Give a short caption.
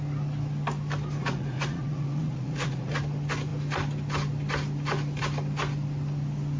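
Knife chopping cilantro on a cutting board.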